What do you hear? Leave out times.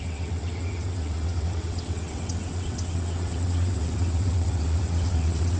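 GEA-class diesel-electric locomotive's engine running with a steady low drone as it rolls slowly toward the platform, growing louder.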